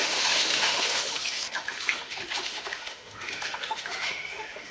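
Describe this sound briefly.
Tap water pouring into a basin of vegetables, splashing steadily.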